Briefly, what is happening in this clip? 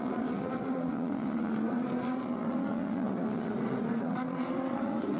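GT race car engines running past on the circuit, their pitch climbing again and again as they accelerate up through the gears.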